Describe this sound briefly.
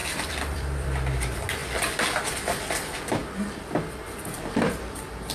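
Wire whisk beating eggs and margarine in a plastic bowl: quick, irregular clicking and tapping of the whisk against the bowl, with a few louder knocks.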